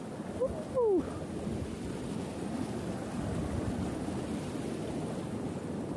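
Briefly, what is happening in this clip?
Steady rush of flowing water.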